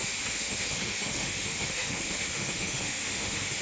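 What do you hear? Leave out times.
Automatic radial-component lead-forming machine with a vibratory bowl feeder running: a steady hiss and dense, rapid clicking and rattling of parts and tooling.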